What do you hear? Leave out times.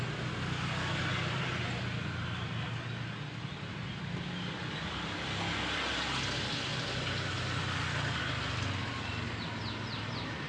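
Steady low engine hum of passing vehicles.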